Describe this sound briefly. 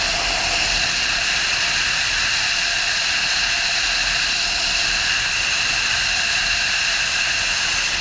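Sportbike engine running at a steady cruising speed, its note holding an even pitch, mixed with heavy wind rush on the camera microphone.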